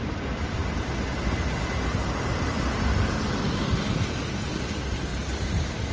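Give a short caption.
Steady city street traffic noise.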